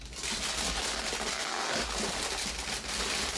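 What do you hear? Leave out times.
Plastic wrapping and foam packing crinkling and rustling, with small crackles and clicks, as parts are handled and pulled loose inside a cardboard box.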